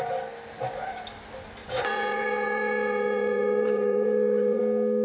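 A large 1912 ship's signal bell is struck once about one and a half seconds in. It then rings on in a long, loud hum with many steady overtones and no audible fading.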